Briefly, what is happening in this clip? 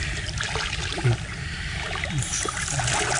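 Fast-flowing river water swirling and gurgling close to the microphone.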